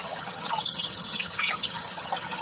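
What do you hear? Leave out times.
Tap water running into a stainless steel bowl of sago pearls while a hand swishes them around to rinse them, with many small irregular splashes and drips.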